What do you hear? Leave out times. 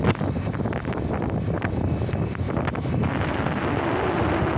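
Wind buffeting the microphone of a moving motorcycle, with the engine's hum rising and falling in pitch underneath.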